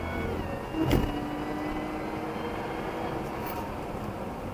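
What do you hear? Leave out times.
Jaguar XE S's supercharged 3.0-litre V6 heard from inside the cabin at speed: its pitch climbs.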